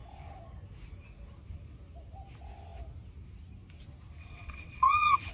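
Doves cooing softly in the background, a low two-part phrase repeated about every two and a half seconds. About five seconds in comes one short, loud call that rises and falls in pitch.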